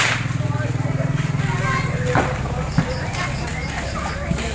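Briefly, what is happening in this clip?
Firecrackers going off.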